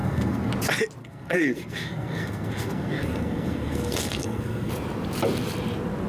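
A person makes two short, loud throat sounds about half a second in, the second falling in pitch, over a steady low hum.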